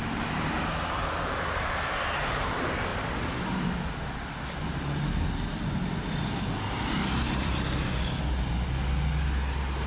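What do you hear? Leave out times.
Road traffic on a busy city avenue.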